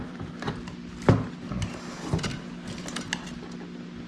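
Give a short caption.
A tire lever prying a fat-bike tire's bead up off the rim, worked around the wheel: scattered small clicks and scrapes.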